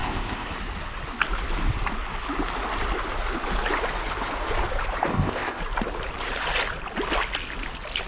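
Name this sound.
waves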